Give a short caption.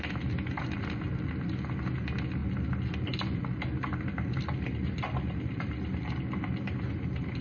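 An egg frying in a pan: a steady sizzle with scattered small pops throughout.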